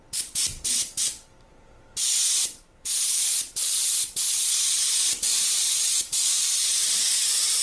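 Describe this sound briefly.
Airbrush spraying paint in bursts of hiss as the trigger is pressed and released, some bursts long and some a quick run of short taps.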